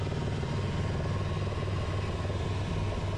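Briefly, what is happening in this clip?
Helicopter turbine engine and rotor noise, a loud steady drone with a strong low hum.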